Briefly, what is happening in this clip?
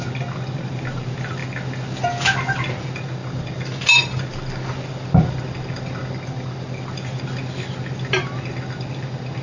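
Coffee dripping through a HARIO V60 stainless-steel cone dripper: faint drips over a steady low hum.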